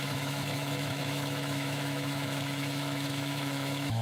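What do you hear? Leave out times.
Lamborghini Aventador Ultimae's 6.5-litre V12, through a Valvetronic Designs F1 race exhaust, on a cold start. It catches and settles into a steady fast idle.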